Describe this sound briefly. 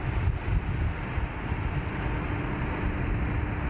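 Massey Ferguson 7480 tractor pulling a front rotary harrow and potato planter across the field, a steady engine-and-implement drone with wind buffeting the microphone.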